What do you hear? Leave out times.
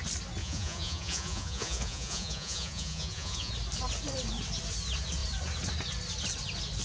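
Many short, high-pitched chirps and squeaks from small animals or birds, most of them gliding downward, with a few clicks. A steady low hum runs underneath.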